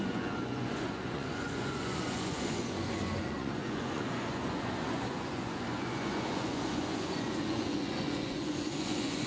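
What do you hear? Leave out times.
A line of large modern tractors, among them a John Deere, driving past one after another, with diesel engines running and tyres on the road.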